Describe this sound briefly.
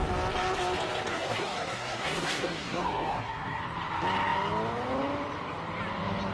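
Drift cars' engines revving hard, their pitch climbing again and again as they slide, over steady tyre skidding noise.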